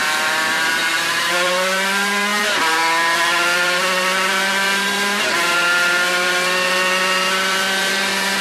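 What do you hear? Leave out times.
Aprilia RS250's two-stroke 90° V-twin, breathing through LUFO expansion-chamber exhausts with MFactoryWest silencers and no air filters, revving hard up through the gears. It runs with a rising shriek that drops back at each upshift.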